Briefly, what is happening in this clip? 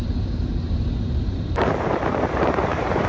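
Road and wind noise of a car driving at speed.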